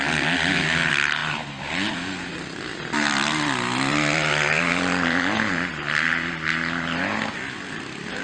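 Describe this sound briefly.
Motocross bike engines revving hard and easing off through the corners, the pitch climbing and dropping with the throttle.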